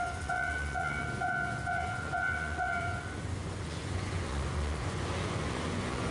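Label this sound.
level crossing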